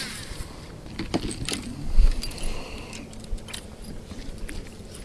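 Fishing tackle being handled on a boat deck: scattered clicks and light rattles of a baitcasting rod and a spinnerbait, with a dull knock about one and a half seconds in.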